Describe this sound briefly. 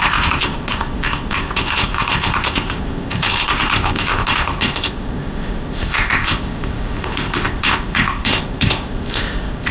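Computer keyboard being typed on: quick runs of keystrokes in bursts.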